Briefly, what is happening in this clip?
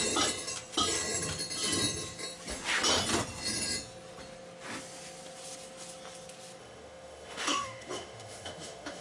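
Steel clanks and knocks as square tube legs are set against the steel plate.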